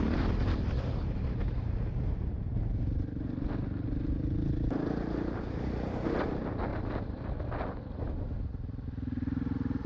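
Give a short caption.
Dirt bike engine heard from on board while the bike is ridden over a muddy track, the revs rising and falling with the throttle.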